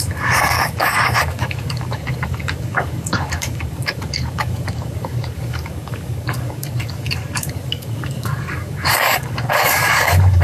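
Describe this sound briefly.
Close-miked eating sounds: chewing, with several short slurps as spicy mala jjamppong udon broth is sipped from a small bowl, and a few light clicks.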